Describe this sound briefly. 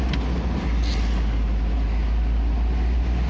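Steady low rumble of a moving vehicle's engine and road noise, heard from inside the cab.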